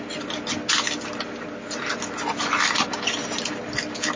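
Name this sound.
plastic wrap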